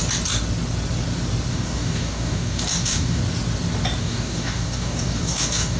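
Three faint short clicks from a kitchen utensil, about two and a half seconds apart, over a steady low hum.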